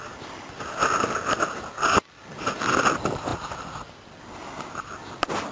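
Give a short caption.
Young fighting cockerels scuffling in irregular noisy bursts, with a few sharp clicks.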